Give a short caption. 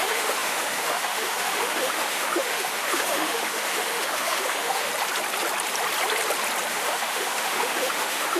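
Running water trickling steadily, an even splashing hiss.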